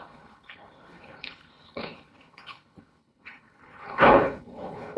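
Eating by hand from a steel plate: fingers mixing and scooping biryani rice, then mouth and chewing noises, with a louder short noise about four seconds in.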